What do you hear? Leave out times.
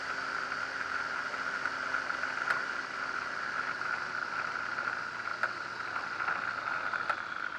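Zenair 701 light aircraft's engine and propeller running at low taxi power, the engine speed shifting slightly now and then, with occasional sharp clicks and rattles as the plane rolls over the rough dirt strip.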